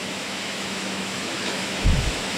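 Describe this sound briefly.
Steady background hiss through the mosque's microphone system that slowly grows louder.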